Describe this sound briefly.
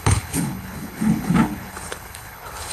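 A basketball being bounced.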